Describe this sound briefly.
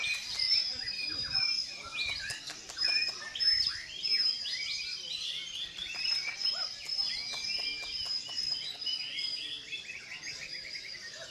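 White-rumped shamas singing, dense and overlapping: repeated clear high whistles mixed with rapid chattering and chirping phrases.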